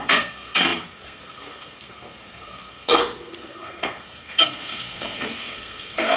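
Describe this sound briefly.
A spatula scraping and knocking against a frying pan while upma is stirred on a gas stove.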